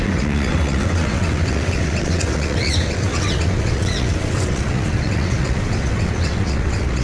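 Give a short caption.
Outdoor ambience.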